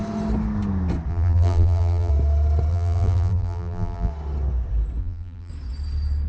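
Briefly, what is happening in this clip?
1917 Hudson Super-Six straight-six engine driving the open car, its pitch rising as it accelerates and falling back as gears are changed.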